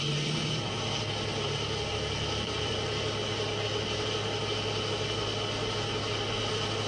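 Steady engine noise of military vehicles, a low even hum under a constant hiss.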